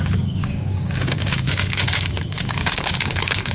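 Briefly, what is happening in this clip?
Hands in thin plastic food-prep gloves rubbing seasoning into raw chicken in a bowl.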